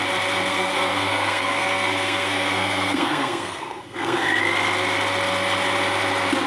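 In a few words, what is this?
blender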